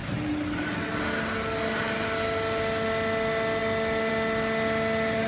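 Fully automatic horizontal hydraulic baler for waste paper, with its feed conveyor, running: a steady machine drone with several steady humming tones that settle in about half a second in.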